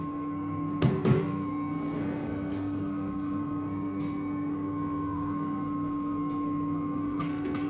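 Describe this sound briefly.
Steady machine hum of workshop equipment.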